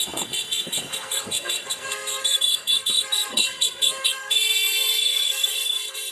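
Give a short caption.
Many car horns honking as a motorcade of cars drives past.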